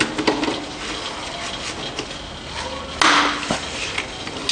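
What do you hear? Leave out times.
Metal tool clicks and knocks from a socket wrench on the extension working the transfer case's hex drain plug loose.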